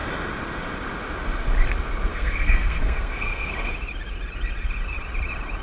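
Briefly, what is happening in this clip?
Ocean surf breaking and washing up the beach, with wind rumbling on the microphone.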